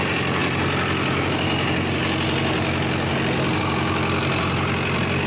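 Tractor diesel engine running steadily in low first gear, driving a PTO tillage implement at 540 rpm that is lowered to full working depth.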